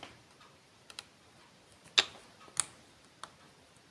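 A few faint, sharp clicks and ticks of fingernails on a plexiglass diamond-painting mirror as fingers pick at the edge of its adhesive printed canvas, the clearest two about two seconds in, less than a second apart.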